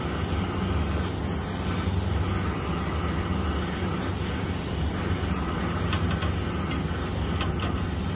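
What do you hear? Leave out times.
Brazing torch flame burning steadily as it heats the copper liquid line to solder in a new solenoid valve, over a steady low hum.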